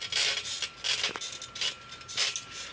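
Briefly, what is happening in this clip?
Trampoline springs and frame creaking and clinking irregularly as two people wrestle on the mat, with a few heavier thuds of bodies landing on it, over a faint steady high tone.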